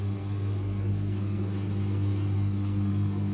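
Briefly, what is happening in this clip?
AEG Lavamat 76850 front-loading washing machine in its final spin: the drum turns the laundry with a steady low motor hum.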